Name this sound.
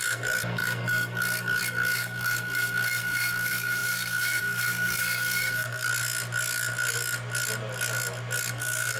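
ring grinder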